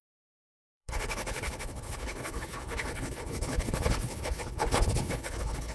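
Marker pen scribbling on a whiteboard, a continuous scratchy writing sound that starts about half a second in and cuts off abruptly near the end.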